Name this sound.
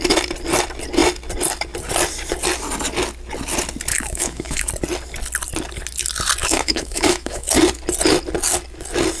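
chewing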